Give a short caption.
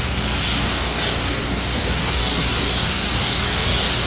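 Diesel engine of a tracked, high-rail rail-threading machine running steadily.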